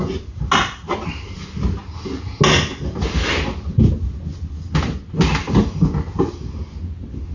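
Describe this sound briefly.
Irregular knocks, taps and rustles of hands working a sheet of foil-backed sound-deadening mat into a car door's inner cavity and pressing it against the sheet metal.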